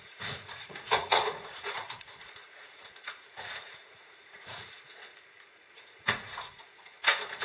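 Irregular knocks and clatter of things being handled on a metal lift power-unit tank as a laptop is set down and moved about, about half a dozen separate bumps.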